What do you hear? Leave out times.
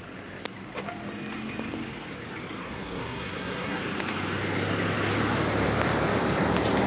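A motor vehicle approaching on the street and passing close by.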